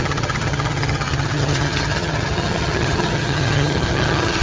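Poulan automatic lawn tractor's engine running steadily under load as it mows through tall grass, with small rises and falls in pitch.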